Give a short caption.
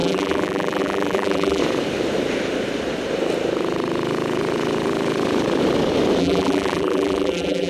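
KTM 690 Enduro R's single-cylinder four-stroke engine under way on a dirt trail.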